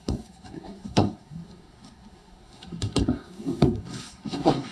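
Lacrosse string rubbing and scratching as it is pulled through and tied off at the top of a plastic lacrosse head by hand, with scattered light clicks and knocks as the head is handled.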